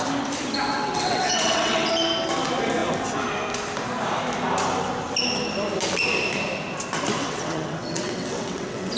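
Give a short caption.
Badminton doubles rally in a large echoing hall: repeated sharp racket strikes on the shuttlecock and players' footwork on the court, with voices in the background.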